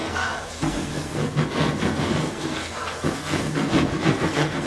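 Hand scraper pushed across water-soaked popcorn ceiling texture, scraping it off in quick, irregular rasping strokes.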